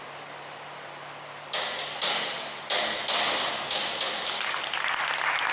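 Springboard dive: a few sharp bangs from the diving board about one and a half seconds in as the diver hurdles and takes off, then the splash of the water entry, followed by scattered clapping.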